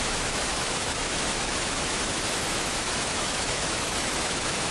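Steady, even hiss with no distinct sounds standing out of it.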